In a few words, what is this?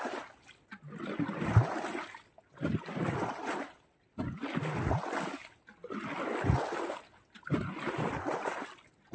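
water splash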